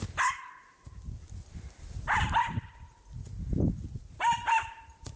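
Cairn terrier barking: one bark, then two quick pairs of barks a couple of seconds apart.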